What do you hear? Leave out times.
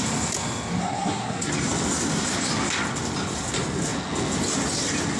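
Wheel loader's diesel engine running while it pushes wrecked sheet metal and timber, with a few sharp clanks and crashes of debris over the steady rumble.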